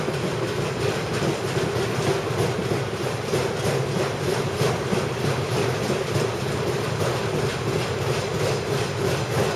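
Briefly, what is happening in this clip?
A car-carrier freight train rolling past, its wagons' wheels clattering and rumbling steadily over the rails.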